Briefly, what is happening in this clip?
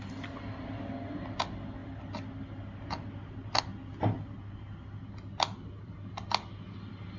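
About ten sharp clicks and scratches at uneven intervals.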